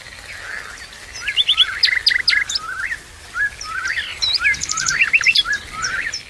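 Several songbirds chirping and singing together, a busy mix of short rising whistled notes and sharp high chips, over a faint low hum; it all stops shortly before the end.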